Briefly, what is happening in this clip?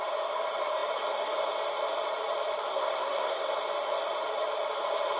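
Cylinder-steam hiss, the sound of a steam locomotive's cylinder drain cocks, played by the two-channel sound decoder of a KM1 Modellbau gauge 1 model of DR class 18.2 locomotive 18 201 with its smoke generator not running.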